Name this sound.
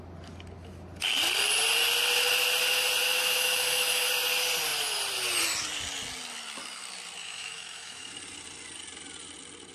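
angle grinder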